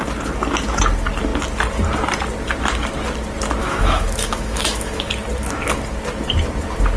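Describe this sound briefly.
A person eating chicken stew with their fingers: chewing, with irregular wet smacks and clicks as they suck and lick sauce off their fingers.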